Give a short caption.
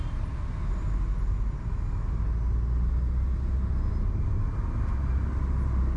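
Steady low rumble of a car driving through city traffic, road and engine noise.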